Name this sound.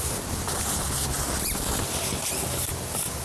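motorcycle fork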